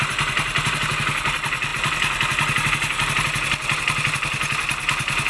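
Hero BS6 100 cc single-cylinder fuel-injected motorcycle engine idling with a steady, even beat. It holds the factory-set idle speed, which loosening the idle-adjust nuts on the throttle body does not lower.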